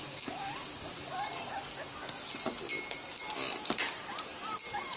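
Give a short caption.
Puppies whimpering in short rising-and-falling whines, over and over. Several sharp ticks with a brief high ring cut in.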